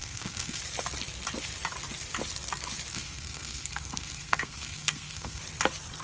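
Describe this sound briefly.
Curry paste sizzling as it fries in a stainless steel pan, stirred with a metal spatula that scrapes and clicks against the pan.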